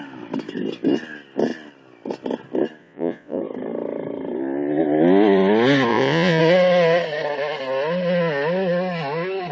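Kawasaki KX125 two-stroke dirt bike engine revving unevenly in short throttle bursts as it pulls away. From about five seconds in it is held at high revs, the pitch swinging up and down as the bike climbs a steep, loose gravel hill.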